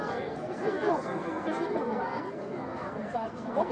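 Overlapping chatter of several people talking at once, a spectator crowd's conversation with no single clear voice.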